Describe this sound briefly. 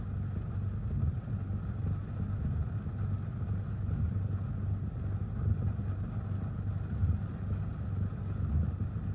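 Steady low rumble heard inside a car's cabin: the car idling while wind from a tropical storm buffets it in heavy rain.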